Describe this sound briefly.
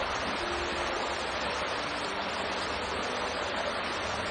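Shallow, rocky moorland river rushing steadily over stones.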